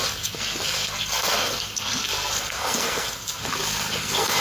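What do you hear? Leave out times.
Shallow muddy paddy water splashing and sloshing as a person wades through it and pushes a basket fish trap down into the water.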